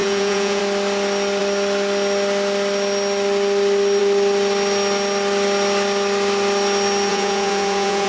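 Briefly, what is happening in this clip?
CNC router spindle cutting a curved profile through a black sheet panel: a steady whine over a hum, with the rushing hiss of the machine's vacuum suction.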